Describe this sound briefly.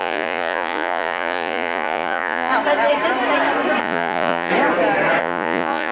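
Crowd of people all talking at once, a steady babble of many overlapping voices with no single voice standing out.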